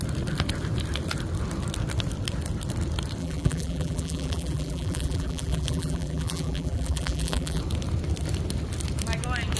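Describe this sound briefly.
Pine-straw litter burning in a low line of flame on the ground, crackling with many small sharp pops over a steady low rumble.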